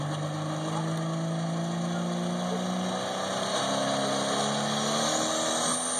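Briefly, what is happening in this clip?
International 1066 tractor's diesel engine at full throttle under heavy load, dragging a weight-transfer sled.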